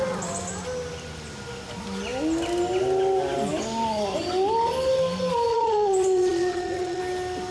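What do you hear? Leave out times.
A pack of wolves howling together in chorus.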